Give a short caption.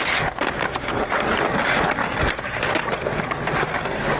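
Skateboard wheels rolling on concrete, with many sharp clacks and snaps of boards hitting the ground during street tricks.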